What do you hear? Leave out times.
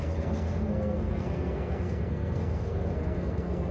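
Heard from inside the passenger saloon, a Scania N230UD OmniCity double-decker bus is under way. Its Scania DC09 nine-litre five-cylinder diesel runs steadily with road noise, and the engine note shifts as the bus changes speed.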